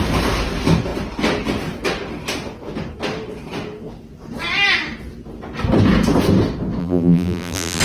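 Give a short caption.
Domestic cats.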